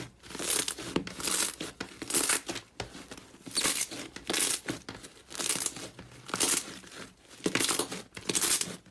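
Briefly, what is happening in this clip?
Thick pink slime being squeezed, pressed and pulled apart by hand.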